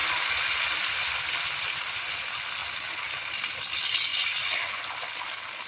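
Thin rice batter for chilka roti sizzling on a hot oiled tawa: a steady hiss that slowly dies down as the batter starts to set.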